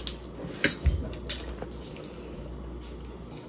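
Table eating sounds: a few scattered clicks and taps of utensils and crab-leg shells against plates, with a dull knock about a second in.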